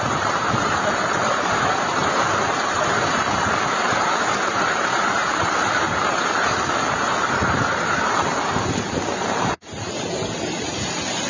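Steady hiss of heavy rain and rushing floodwater. It breaks off for an instant a little under nine and a half seconds in, then a similar, slightly quieter water noise carries on.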